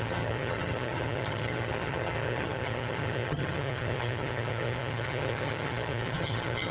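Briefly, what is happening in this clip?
Metal chair-frame tubes clinking and knocking against each other and the tile floor while a metal dining chair is being assembled by hand.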